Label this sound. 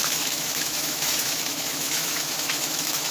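bee swarm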